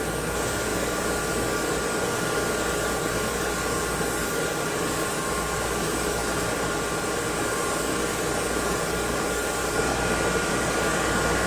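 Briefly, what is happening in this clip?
A spindle sander runs with a steady hum while the curved edge of a wooden chopping board is sanded against its drum.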